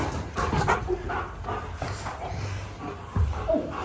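Alaskan malamute making a series of short vocal sounds in rough play, the loudest near the end.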